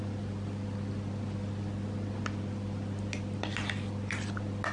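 Steady low hum underneath, with light clicks and taps of a spoon and measuring cup knocking against a ceramic bowl as plain yogurt is scooped out, starting about halfway through and loudest near the end.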